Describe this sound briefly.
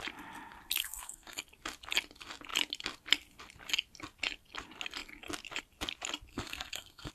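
Close-up chewing of a hazelnut Nutella cronut, its flaky laminated pastry giving many small crackles throughout.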